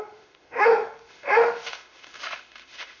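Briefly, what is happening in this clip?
Pug puppy barking in high-pitched yaps.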